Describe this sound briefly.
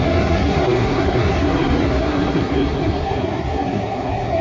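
JR Freight electric locomotive hauling a container train through the station.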